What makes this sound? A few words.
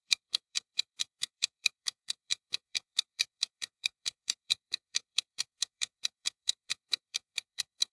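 timer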